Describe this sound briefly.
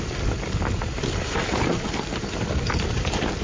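Mountain bike descending a rocky forest trail: tyres crunching over loose stones, with frequent short knocks and rattles from the bike as it hits rocks, over a rush of wind on the microphone.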